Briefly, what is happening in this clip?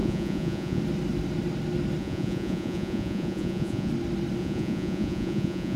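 Boeing 737 engines heard from inside the cabin while taxiing after landing: a steady hum.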